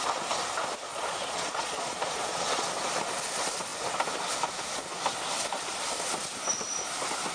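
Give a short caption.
Steam-hauled train on the move close by, its wheels clattering over the rail joints against a steady hiss.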